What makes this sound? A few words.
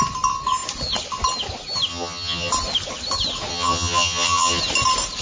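chirping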